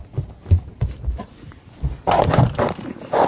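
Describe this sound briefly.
Irregular low thumps and rubbing as a phone is moved and handled against its microphone.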